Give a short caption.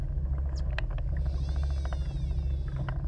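Scattered knocks and clunks of handling gear on a kayak.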